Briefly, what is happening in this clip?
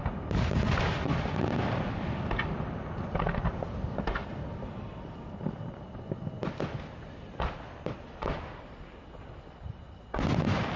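Aerial firework shells bursting one after another in a display finale: deep booms that rumble and echo, with sharp reports and crackling between them.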